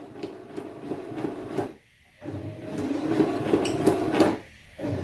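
Domestic electric sewing machine running unthreaded, its needle punching through a paper sheet in a fast, even patter. It stops for about half a second roughly one and a half seconds in, runs again a little louder, stops once more near the end and starts again.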